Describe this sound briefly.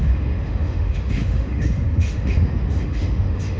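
Long freight train of auto-rack cars rolling past: a steady heavy rumble of steel wheels on rail.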